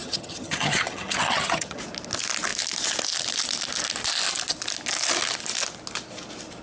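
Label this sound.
foil wrapper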